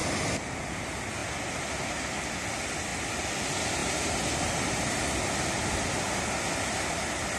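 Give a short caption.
Small ocean waves breaking and washing up on a sandy beach.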